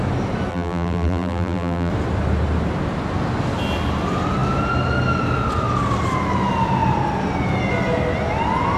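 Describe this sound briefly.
Emergency-vehicle siren wailing in slow rising and falling sweeps over steady street-traffic rumble.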